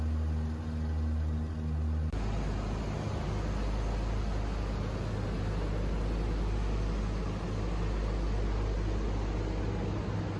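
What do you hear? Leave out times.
Grumman Albatross's twin radial engines and propellers droning steadily, heard inside the cabin in flight.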